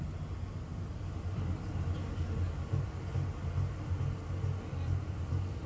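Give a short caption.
Running noise of a moving tram heard from inside the car: a continuous low rumble from the wheels and drive.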